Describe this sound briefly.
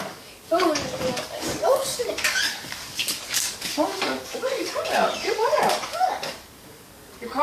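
Speech: a young child and an adult talking, with a few short sharp clicks and knocks between the words.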